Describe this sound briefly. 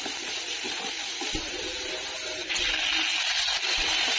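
Diced vegetables sizzling in oil in a nonstick pan while a spatula stirs them, with scattered clicks of the spatula against the pan.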